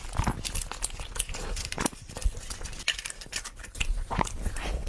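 Close-miked crinkling and crackling of a blue baking cup being peeled off a dessert by plastic-gloved hands, with irregular sharp clicks and wet chewing sounds.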